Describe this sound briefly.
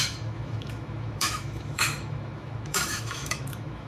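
Metal spoon and fork clinking and scraping against a bowl of noodles: a series of sharp, irregularly spaced clinks.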